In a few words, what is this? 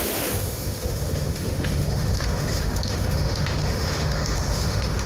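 water spray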